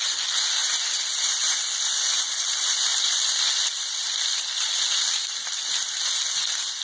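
Cooked pasta sizzling in oil on a hot flat-top griddle, a steady hiss that eases slightly near the end.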